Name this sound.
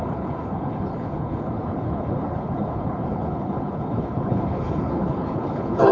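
train horn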